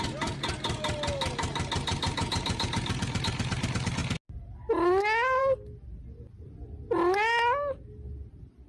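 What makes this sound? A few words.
cat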